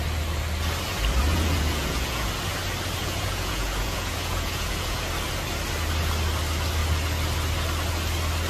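Water running down a glass water-wall fountain and splashing into its pool, a steady rushing hiss that grows brighter about half a second in, over a steady low hum.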